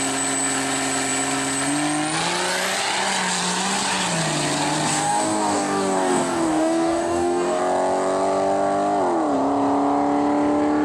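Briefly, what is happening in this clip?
Turbocharged 5.9 L Cummins diesel of a 1200 hp drag pickup, held at steady revs on the starting line with a high turbo whistle.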